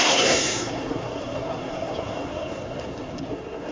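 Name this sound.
semi truck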